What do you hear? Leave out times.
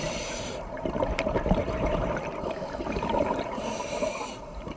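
Scuba diver breathing through a regulator underwater, heard through the camera housing.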